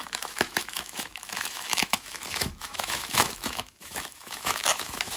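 Plastic mailer bag and bubble wrap crinkling and rustling as hands pull them open, in irregular crackles with a brief lull about three and a half seconds in.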